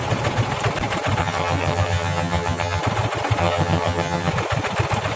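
Tractor diesel engine idling, a fast, even chugging.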